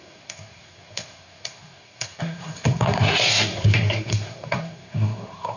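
Four light clicks about half a second apart from a small white microswitch being handled and pressed while it is tested for continuity, then a louder stretch of rustling and knocks as multimeter test leads and a tool are put down and picked up on a workbench. The switch is faulty: its contacts are not making continuity.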